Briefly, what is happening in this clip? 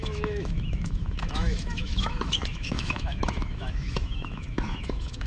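Footsteps and scattered sharp knocks on an outdoor hard tennis court between points, with faint voices in the background.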